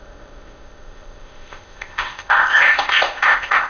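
The last strummed chord of an acoustic guitar rings and dies away, then about two seconds in a pair of hands starts clapping, sharp claps about three a second.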